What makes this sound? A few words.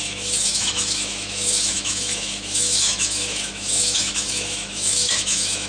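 knife sharpening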